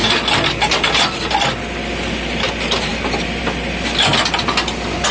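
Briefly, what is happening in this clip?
JCB 3DX backhoe loader's diesel engine running steadily under load while the backhoe bucket digs into dry, stony soil.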